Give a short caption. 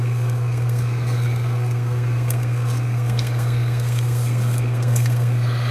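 Steady low hum from the powered-up Sony TC-200 reel-to-reel tape deck.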